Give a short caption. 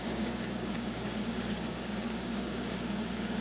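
TYM 474 compact tractor's diesel engine running steadily.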